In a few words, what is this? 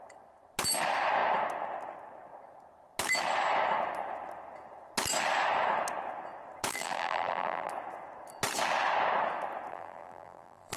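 pistol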